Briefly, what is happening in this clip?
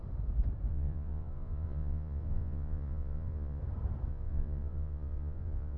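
Motorcycle riding: wind rushing over the microphone, with the steady running of a Honda Deauville's V-twin engine underneath.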